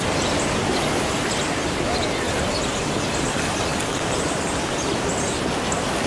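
Steady outdoor background noise, an even hiss like wind or moving water, with a few faint, short, high-pitched chirps now and then.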